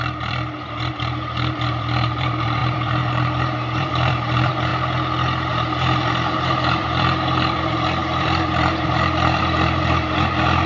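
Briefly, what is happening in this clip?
Swaraj 744 XT tractor's three-cylinder diesel engine running steadily under load while hauling a fully loaded double-deck trolley, growing louder as it approaches.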